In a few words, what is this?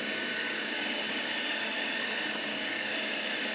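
vacuum cleaner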